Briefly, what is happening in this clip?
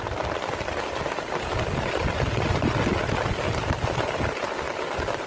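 Steady rain falling, an even hiss.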